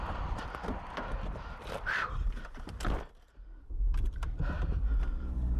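Footsteps crunching on gravel, then a car door slams shut about three seconds in. After a second of muffled quiet inside the car, its engine starts and runs with a steady low rumble.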